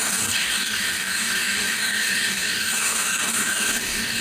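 Bathroom tap running steadily into a washbasin, a continuous rush of water that drops in level about half a second in, comes back up around three seconds in, and drops again near the end.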